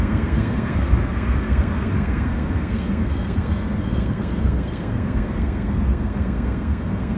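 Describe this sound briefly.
Seoul Metro Line 1 refurbished resistance-control electric train moving slowly along the platform: steady low rumble of motors and wheels with a hum.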